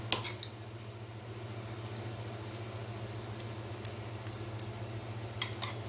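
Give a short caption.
Metal spoon clinking against a glass baking dish as it spreads and smooths thick halwa: a few sharp clinks.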